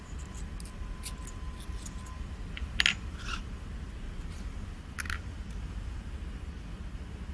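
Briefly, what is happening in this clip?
Stainless-steel ball valve stem parts clicking and clinking now and then as they are handled and taken apart, a few separate sharp clicks over a steady low hum.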